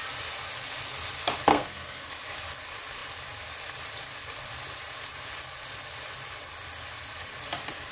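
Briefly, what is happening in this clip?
Pieces of lamb sizzling steadily as they fry in hot oil and butter in a non-stick frying pan.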